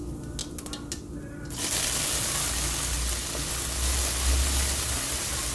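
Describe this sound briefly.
Mustard seeds crackling with scattered pops in hot oil.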